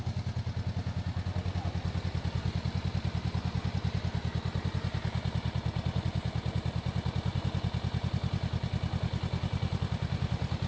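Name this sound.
motorcycle engine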